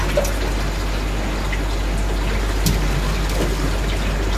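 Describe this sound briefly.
Aquarium water trickling and bubbling, from the air line and water circulation, over a steady low hum.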